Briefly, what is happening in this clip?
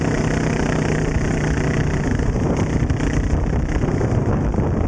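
Honda TRX700XX ATV's single-cylinder four-stroke engine running continuously on a dirt trail, its pitch rising and falling as the throttle is worked.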